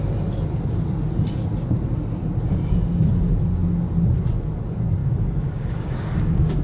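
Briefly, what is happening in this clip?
Car driving on an open road, heard from inside the cabin: a steady low rumble of engine and tyre noise.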